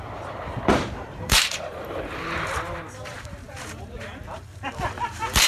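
Three rifle shots from .22 rifles on a firing line, sharp single cracks: a lighter one about half a second in, a louder one half a second later, and another loud one near the end.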